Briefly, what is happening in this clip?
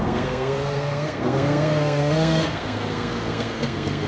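Dirt bike engines revving hard. Their pitch repeatedly climbs and drops with the throttle as bikes accelerate along the track.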